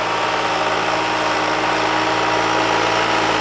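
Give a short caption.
Diesel loader tractor's engine working as it pushes and packs chopped corn silage on a pile, its pitch rising and falling over and over as it revs up and eases off. A higher whine comes and goes over it.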